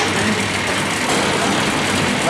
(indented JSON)
{
  "title": "Moulin de Ramond, Brassac, France - Inside the windmill turned into art gallery",
  "date": "2022-09-17 16:29:00",
  "description": "Recorded with Zoom H2",
  "latitude": "44.22",
  "longitude": "0.99",
  "altitude": "104",
  "timezone": "Europe/Paris"
}